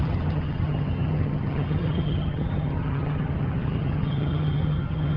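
Motorcycle and car traffic running along a wet road, mixed with a steady low rumble of wind on the microphone.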